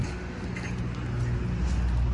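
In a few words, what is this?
motor hum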